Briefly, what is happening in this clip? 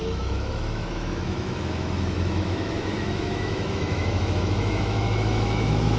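A 1996 Nova Bus RTS transit bus's diesel engine and drivetrain, heard from inside the passenger cabin.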